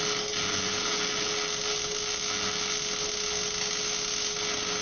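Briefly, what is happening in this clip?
Wire-feed (MIG) welder laying one long continuous bead on a custom turbo dump pipe: a steady crackling sizzle of the arc over a constant hum.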